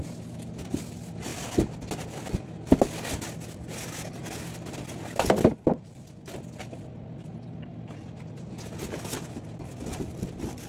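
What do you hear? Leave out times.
A large TV box being unpacked: cardboard scraping and sliding, and foam packing blocks and plastic wrap being handled, with scattered knocks and a few heavier thumps. A steady low hum runs underneath.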